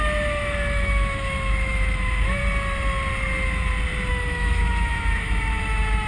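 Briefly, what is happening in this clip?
Fire truck siren heard from inside the cab: it winds up quickly, holds high with a brief dip.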